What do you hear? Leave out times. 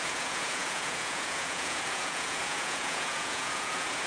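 Heavy rain pouring steadily onto leafy garden plants: an even, unbroken hiss.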